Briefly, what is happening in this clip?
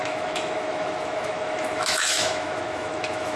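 Metal garlic press crushing garlic cloves over a stainless steel bowl.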